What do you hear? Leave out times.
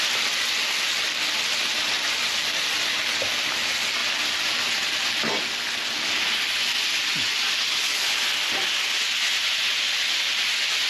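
Sliced potatoes and onions sizzling in butter on a hot flat-top griddle, a loud, steady hiss.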